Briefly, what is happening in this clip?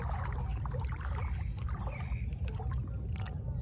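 Shallow floodwater splashing and sloshing as someone wades and moves their hands through it.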